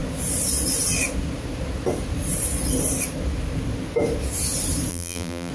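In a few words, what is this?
knife sharpening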